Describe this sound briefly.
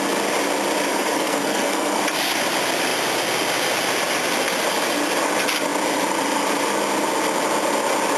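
Plasser & Theurer railway track maintenance machinery running at close range, a steady, dense engine and machinery noise with the clatter of its working gear.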